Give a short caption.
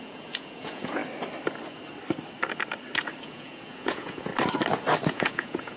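Air rifle being handled during reassembly: scattered light clicks and knocks of the stock, barrel and small metal parts.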